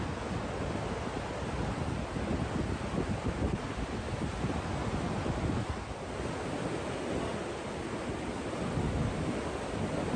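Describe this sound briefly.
Floodwater rushing steadily through the open gates of a river weir.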